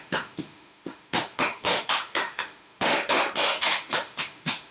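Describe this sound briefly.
Hands tapping rapidly on the legs in Do-In self-massage percussion, working down the outside of the legs and back up the inside.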